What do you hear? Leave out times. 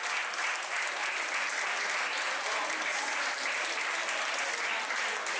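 An audience applauding steadily in a hall, with a few voices calling out over the clapping.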